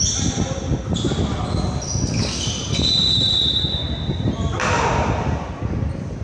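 Indoor basketball play on a hardwood gym floor: sneakers squeaking in many short high chirps and a ball bouncing, with players' and spectators' voices echoing in the hall.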